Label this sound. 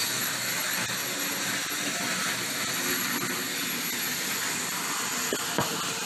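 hiss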